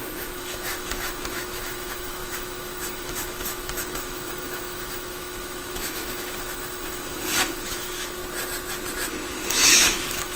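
Coloured pencil scratching lightly on drawing paper in short strokes, with a couple of louder rubs near the end.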